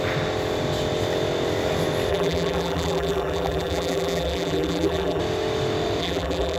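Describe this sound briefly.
A steady mechanical hum with several held tones, unchanging throughout, like a motor or engine running.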